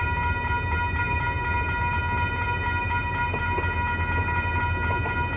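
Union Pacific EMD GP40 diesel locomotives approaching with a steady low engine rumble, while a railroad crossing bell rings continuously.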